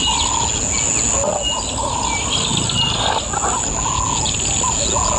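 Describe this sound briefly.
Birds calling in the bush.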